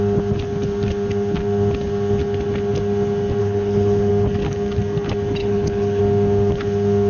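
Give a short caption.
Suzuki 15 hp long-shaft outboard motor running steadily at speed, pushing a small boat along, with water rushing and spraying off the hull. The engine holds one even pitch throughout, in a run the owner judges very good and normal.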